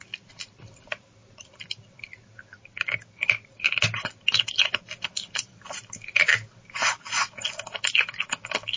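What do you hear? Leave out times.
Close-up mouth sounds of eating a soft cream.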